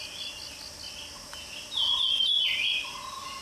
顏氏牧場, 埔里鎮桃米里 - In the morning
birds sound
Zoom H2n MS+XY
Puli Township, 水上巷28號